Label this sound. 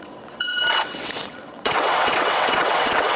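airsoft pistol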